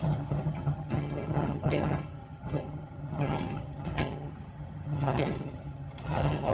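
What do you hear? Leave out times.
Liebherr 946 hydraulic excavator's bucket scraping and crunching through brick and stone rubble.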